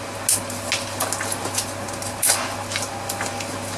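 A few light taps and clicks of hands working small card pieces onto a card tag on a craft mat, with two sharper clicks about half a second and two and a half seconds in.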